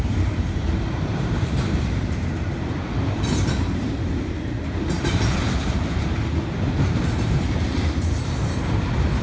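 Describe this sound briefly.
Double-stack intermodal container train rolling past, its freight cars' wheels making a steady rumble with repeated clacks over the rail joints.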